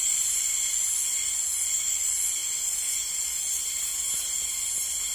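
Steady, high-pitched chorus of insects, several unbroken layered tones that hold even throughout.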